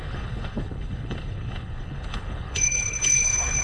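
Steady low rumble, then a bicycle bell rung twice in quick succession near the end, its bright metallic ring carrying on after the second strike.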